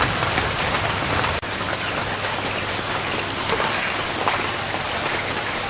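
Rain falling: an even hiss with scattered small drip ticks. It briefly drops out about one and a half seconds in.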